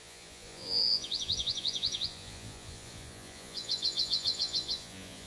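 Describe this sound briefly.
Water from a man-made rock cascade splashes steadily into a pond.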